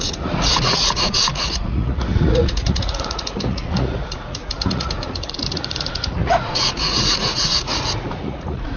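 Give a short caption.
A fishing reel ratcheting and clicking as a hooked shark pulls on the line.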